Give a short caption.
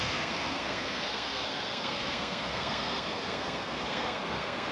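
A river in high flow rushing over rapids: a steady rush of turbulent whitewater.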